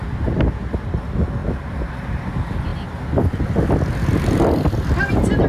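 Wind buffeting the microphone and road noise on the open top deck of a moving tour bus, a steady uneven rumble. Voices of passengers come in over it in the second half.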